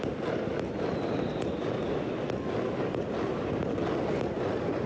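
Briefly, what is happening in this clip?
New Year fireworks going off over the city.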